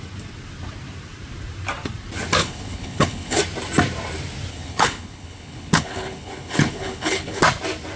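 Repeated hard blows from a hand tool, about one a second, beginning about one and a half seconds in, with lighter knocks between and a slight ring after some strikes.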